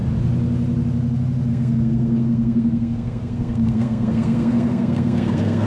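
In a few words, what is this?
engine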